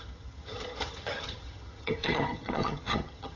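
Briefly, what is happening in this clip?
Metal parts of a Stanley Bedrock No. 608 hand plane being reassembled with a screwdriver: scattered clicks, taps and short scrapes as the frog screw is turned and the lateral adjustment lever is fitted.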